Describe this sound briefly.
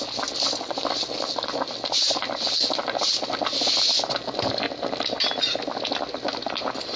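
Sinigang (tamarind fish soup) boiling in a stainless steel pot: a steady bubbling, broken by a dozen or so sharp metallic clinks scattered through it.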